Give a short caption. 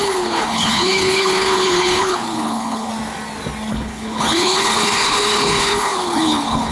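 A handheld power tool's motor switched on in short bursts.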